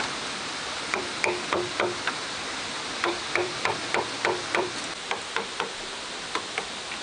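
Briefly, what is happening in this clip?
Wooden mallet knocking on the back of a machete to split a green bamboo pole.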